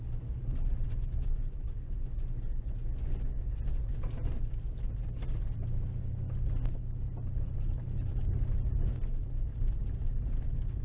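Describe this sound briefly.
Vehicle driving along a dirt road, heard from inside the cab: a steady low rumble of engine and tyres, with scattered faint clicks and knocks.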